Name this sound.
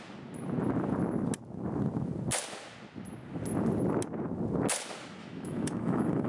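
rifle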